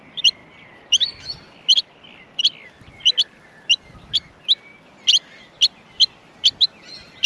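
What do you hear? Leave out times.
Small songbird chirping at the nest.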